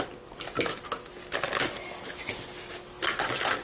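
Clear vinyl toiletry pouch being handled as it is packed full: plastic crinkling and small bottles and tubes clicking against each other. It comes as a string of short clicks and rustles, with louder knocks about halfway through and again near the end.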